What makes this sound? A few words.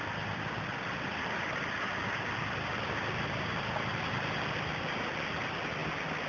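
floodwater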